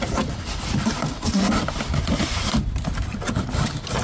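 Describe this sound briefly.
Irregular handling sounds of split firewood and cardboard: wood pieces knocking against a cardboard box, and cardboard scraping and sliding as flat pieces are pushed into place.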